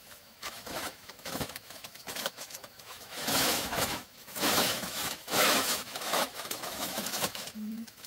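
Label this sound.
tearing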